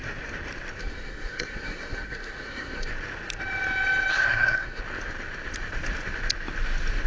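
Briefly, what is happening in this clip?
Fat-tyre bike ridden over a packed snow trail: a steady hiss of the wide tyres on snow.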